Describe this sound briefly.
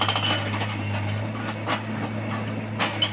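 Excavator-mounted hydraulic rock breaker on a Tata Hitachi excavator, hammering quarry rock in repeated spells of rapid blows.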